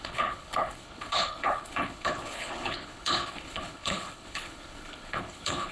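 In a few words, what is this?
stirring spoon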